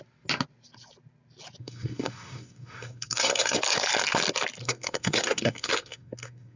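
Plastic wrapper of a hockey trading-card pack being torn open and crinkled: a few light clicks, then a dense crackling that starts about three seconds in and lasts nearly three seconds.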